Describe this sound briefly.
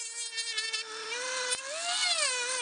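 Small electric motor whining as it spins a rubber sewing-machine friction wheel against 150-grit sandpaper, with a sanding hiss.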